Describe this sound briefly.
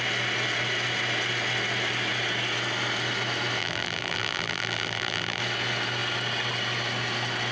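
South Bend Model A heavy 10-inch engine lathe running steadily under power: a continuous mechanical whir over a low hum with a fast, even rattle.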